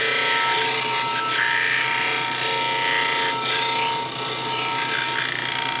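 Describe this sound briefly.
A belt/disc sander runs steadily while a thin wood workpiece is pressed against the spinning sanding disc to round off its corners.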